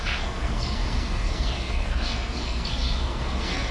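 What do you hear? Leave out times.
High, short chirping calls over a steady low rumble.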